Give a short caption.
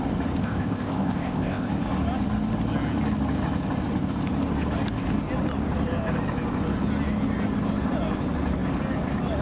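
A car engine running with a steady low drone.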